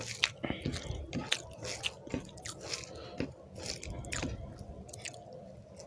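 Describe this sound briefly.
Close-miked chewing of rice and fried egg eaten by hand: wet mouth smacks and sharp clicks at irregular intervals, with fingers squishing and mixing rice on the plate between mouthfuls.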